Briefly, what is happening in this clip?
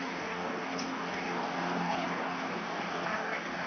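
Steady rushing background noise under a faint steady low hum, with a few faint, short, high-pitched ticks.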